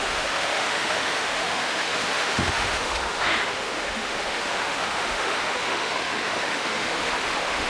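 Shallow mountain stream rushing over rocks: a steady, unbroken rush of water.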